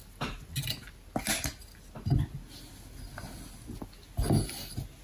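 Light clicks and taps of hard plastic trading-card holders being handled and set into display stands on a table, about half a dozen scattered clicks with quiet gaps between.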